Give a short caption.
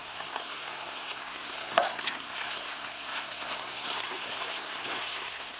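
Ground beef and baked beans sizzling steadily in a frying pan while a spatula stirs them.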